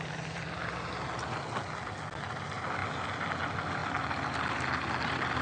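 A vehicle engine idling with a steady low hum, under a rushing hiss that grows louder in the second half.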